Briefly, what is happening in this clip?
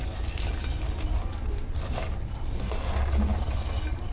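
Raw peanuts being stirred with a wooden spoon in a dry pan while roasting: a rustle of nuts sliding and knocking together, with a few sharp clicks against the pan, over a low steady rumble.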